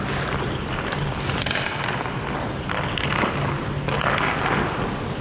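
Hockey skate blades scraping and carving on rink ice, a dense crackling scrape, with a sharp click about one and a half seconds in.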